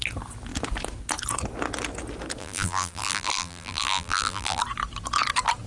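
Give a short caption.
Close-up chewing of sugar-coated Fini sour gummy candies into a binaural microphone: sticky, wet mouth sounds with many quick smacks and clicks.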